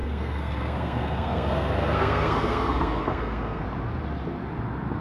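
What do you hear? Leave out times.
Street traffic.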